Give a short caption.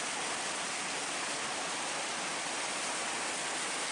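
Claas Lexion 740TT combine harvesting corn: a steady, even rushing noise of the machine and crop.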